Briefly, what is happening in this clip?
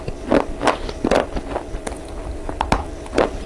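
Close-up crunching of edible slate (slate pencil pieces) being bitten and chewed: a dense, irregular run of sharp, brittle cracks.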